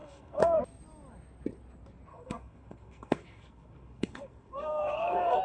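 Tennis rally in a doubles match: sharp racket strikes on the ball, several in a row roughly a second apart. A player gives a short loud shout early on, and a long shout near the end as the point finishes, running into "come on".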